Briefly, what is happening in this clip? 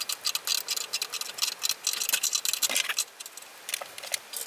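Irregular light metallic clicks and clinks of hand tools and small steel parts being handled on a vintage bandsaw's wheel cover and fittings.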